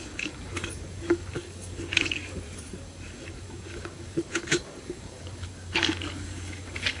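Small dry snack puffs faintly rattling and clicking inside a plastic canister as a baby's hand digs in for them, in scattered short rattles with a few louder clicks.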